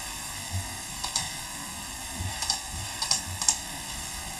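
A few faint computer mouse clicks and keyboard key presses, separate single clicks over near-silent room tone.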